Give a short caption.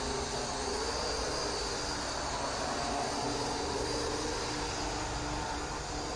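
Small racing quadcopter's motors and propellers buzzing in flight, the pitch wavering up and down as the throttle changes.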